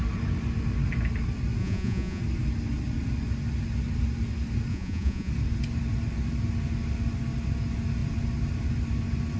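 Steady low rumble with a constant hum, the cabin noise inside an Airbus A350-900 airliner.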